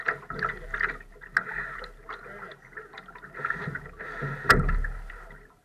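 Water splashing and lapping against a Laser sailing dinghy's hull as it sails, with a sharp knock about three-quarters of the way through.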